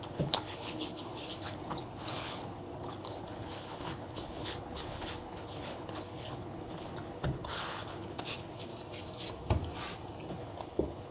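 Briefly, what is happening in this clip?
Hands rolling and pressing pieces of bread dough into balls on a floured countertop.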